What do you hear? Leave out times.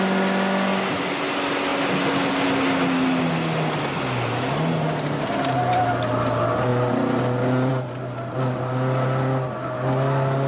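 Volkswagen Scirocco Mk1 GT's four-cylinder engine heard from inside the cabin at speed, its pitch climbing steadily in long pulls.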